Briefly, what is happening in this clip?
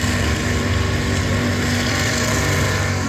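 Drag car doing a burnout: its engine is held at steady high revs while the rear tyres spin and screech.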